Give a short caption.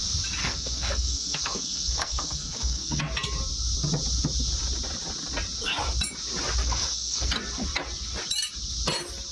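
Steady high drone of cicadas, with scattered clinks and knocks of metal hand tools being handled.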